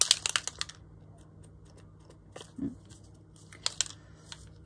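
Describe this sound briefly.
Pump-spray bottle of Tim Holtz Distress Oxide spray misting onto paper tags.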